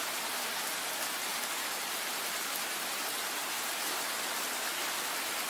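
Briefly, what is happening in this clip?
Steady rain falling, an even hiss that holds level throughout with no single sound standing out above it.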